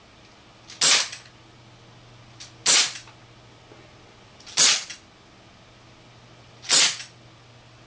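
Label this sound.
airsoft revolver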